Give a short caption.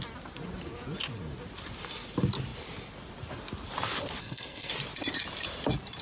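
Knife cutting and scraping along a deer leg bone on a wooden chopping board, with several sharp knocks of knife or bone against the board.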